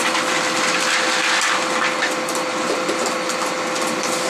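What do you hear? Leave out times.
Raccoons eating dry dog food from dishes: scattered sharp clicks and crunches.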